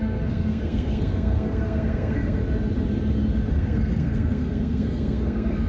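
Union Pacific intermodal freight train's cars rolling past: a steady, loud rumble of wheels on rail.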